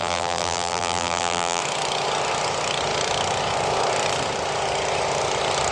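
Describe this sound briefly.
An engine running steadily, with an unchanging hum and a wide hiss over it.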